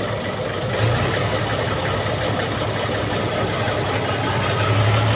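Diesel engine of a heavily loaded International 676 tractor running under load in mud, with a steady low hum that grows louder about half a second in and again near the end.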